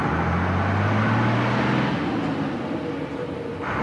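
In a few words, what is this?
truck engine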